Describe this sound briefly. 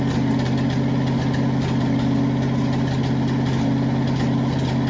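Ford 460 (7.5 L) big-block V8 running out of the vehicle through open headers with no exhaust system, idling steadily.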